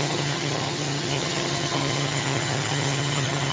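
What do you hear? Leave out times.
Haas VF-2 vertical machining center running a milling job with flood coolant spraying inside its enclosure: a steady machine hum and hiss with a low steady tone.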